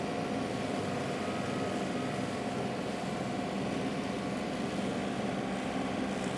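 John Deere compact tractor running steadily while its loader-mounted hydraulic rotary mower cuts tall grass, with a constant whine over the engine.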